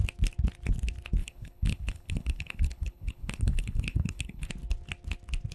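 Fast ASMR hand sounds right at a microphone: fingers tapping, flicking and brushing on and around the mic head in quick irregular bursts of clicks and deep thuds, several a second.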